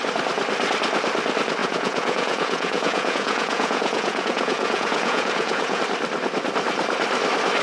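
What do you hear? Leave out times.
Kaman K-MAX heavy-lift helicopter's intermeshing twin rotors beating in a rapid, steady chop.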